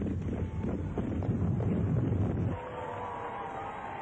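Fireworks going off: a dense rumble of booms with crackling pops, which cuts off suddenly about two and a half seconds in. A quieter sound with thin sliding tones follows.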